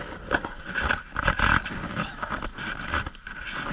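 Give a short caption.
Water splashing and the scraping and rustling of a landing net and handling as a freshly caught northern pike is lifted from shallow river water onto a muddy bank.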